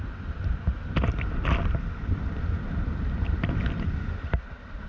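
Fast floodwater rushing and churning in a river cave, a deep, loud rumble with a few sharp impacts.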